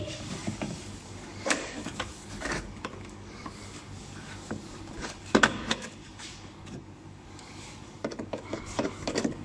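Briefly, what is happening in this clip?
Scattered clicks, knocks and scraping of a screwdriver and pliers against plastic wheel-arch trim and liner fasteners as they are worked loose.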